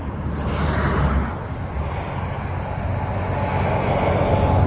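Highway traffic passing close by, a rushing tyre-and-engine noise with a low rumble. It swells about half a second in, eases, builds again toward the end and cuts off suddenly.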